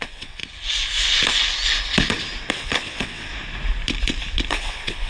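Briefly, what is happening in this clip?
Fireworks being fired at close range.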